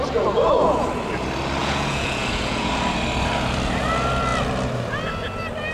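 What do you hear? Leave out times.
A Piper Super Cub's engine and propeller drone steadily overhead.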